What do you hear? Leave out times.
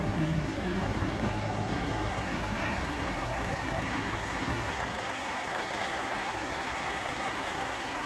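Steady low hum of a running motor vehicle engine.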